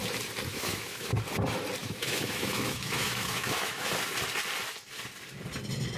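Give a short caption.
Packaging rustling and crinkling as a subscription box is unpacked by hand.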